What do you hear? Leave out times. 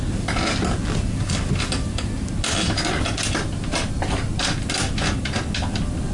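Irregular clicks, taps and light rattles of a canvas dog cot's frame parts being handled and fitted together during assembly.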